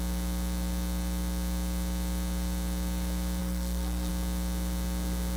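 Steady electrical mains hum: a low buzz with many evenly spaced overtones.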